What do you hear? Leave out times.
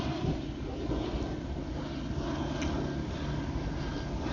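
Police helicopter overhead.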